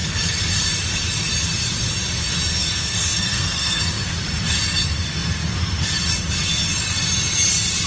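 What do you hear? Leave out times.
Freight train of tank cars rolling past on the curve: a steady rumble of steel wheels on rail.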